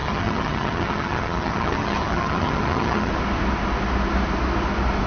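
Steady background hiss with a low, constant hum, and a single faint tick about one and a half seconds in.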